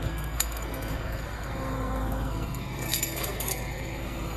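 Liebherr wheeled excavator's diesel engine running steadily, with a few light metallic clinks about three seconds in.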